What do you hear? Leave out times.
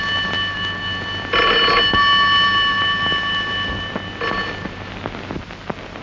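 A telephone bell ringing repeatedly for an incoming call that goes unanswered for a while.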